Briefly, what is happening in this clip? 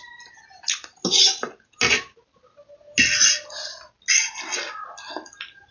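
Metal fork clinking and scraping irregularly against a ceramic plate while twirling and picking up chowmein noodles, with chewing sounds between the clinks.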